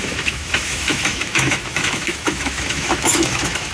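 Wire cage trap and leafy branches being handled and set down: irregular light clicks, rattles and rustles.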